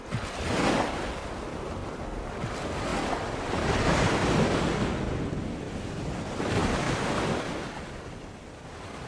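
Surf: waves washing in and drawing back, rising and falling in slow swells about three seconds apart.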